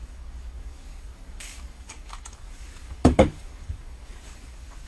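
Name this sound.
electric screwdriver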